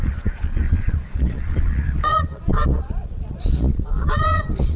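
Canada geese honking: several short calls in the second half, over a steady low rumble.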